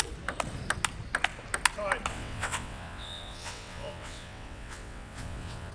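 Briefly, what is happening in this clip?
Table tennis ball striking paddles and table in a long back-and-forth warm-up rally.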